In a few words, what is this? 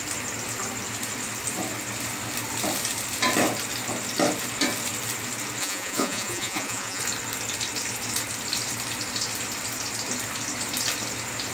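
frying onions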